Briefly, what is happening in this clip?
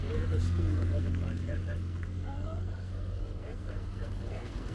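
A procession of classic cars driving slowly past one after another.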